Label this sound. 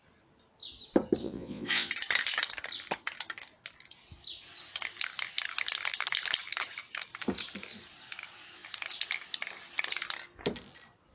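spray paint can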